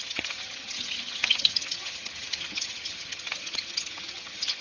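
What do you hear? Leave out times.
Chopped onion and garlic hitting hot oil in a wok and sizzling, with many crackling spits.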